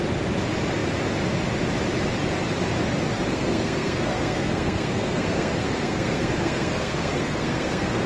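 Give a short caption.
Pacific Ocean surf breaking and washing up the beach on an incoming tide: a continuous, steady rushing noise with no single wave standing out.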